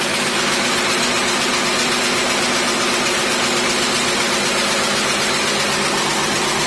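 An automatic wire nail making machine runs continuously, its heading hammer and cutter striking in a rapid, even clatter over a steady motor hum as nails are formed from wire.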